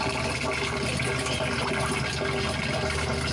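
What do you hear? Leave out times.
Steady running water in a small garden pond, an unbroken trickling splash with a low steady hum underneath.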